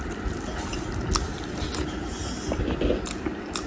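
A person eating with the hands: chewing and mouth sounds with a few sharp smacking clicks, over a steady low background rumble.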